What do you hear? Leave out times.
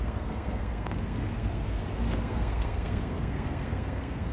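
Steady low rumble of road traffic, with a few light clicks and rustles as a cardboard box is handled.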